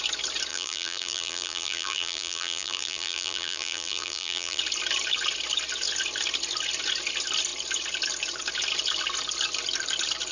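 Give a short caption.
Aquarium water trickling and dripping steadily, a continuous high patter of many small droplets.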